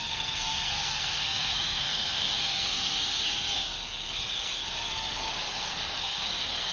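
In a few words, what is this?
noise drone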